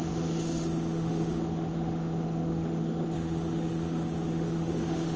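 Steady low electrical hum of a running kitchen appliance, with a faint soft hiss about half a second in and again near the end.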